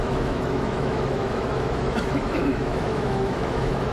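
Mahindra tractor's diesel engine running steadily under load while pulling a nine-shank chisel plow through rough ground, heard from inside the cab.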